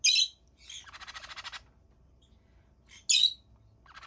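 Month-old green-cheeked conure chicks calling: two short, loud squawks about three seconds apart, with a buzzy, rapidly pulsed call of under a second between them. These are the begging calls of hungry chicks waiting to be fed.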